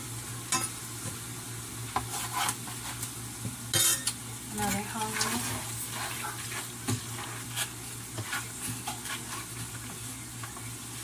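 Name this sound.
dishes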